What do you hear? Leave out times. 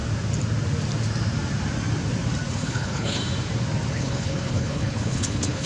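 Steady low rumble throughout.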